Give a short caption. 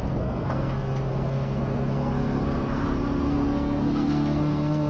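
Race car engine heard from inside the cockpit, held under power as its pitch climbs slowly through two long pulls.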